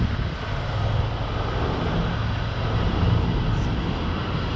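Steady city street traffic noise, heard from a moving bicycle.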